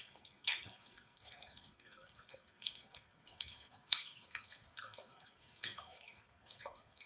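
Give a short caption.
People eating spicy instant noodles.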